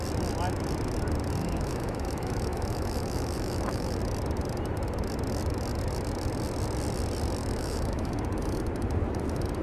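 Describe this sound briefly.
Steady rushing noise of turbulent water churning below a river dam.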